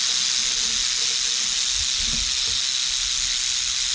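Timber rattlesnake rattling its tail in a steady, unbroken buzz: its defensive warning at being touched and moved. A few low bumps come about halfway through.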